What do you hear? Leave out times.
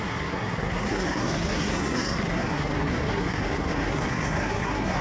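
Go-kart engine running continuously, heard from a camera mounted on the kart, its pitch repeatedly rising and falling as the kart speeds up and slows down through the turns.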